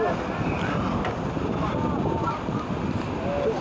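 Wind rumbling on the microphone, with indistinct shouts and calls from footballers across the pitch, and a single sharp knock about a second in.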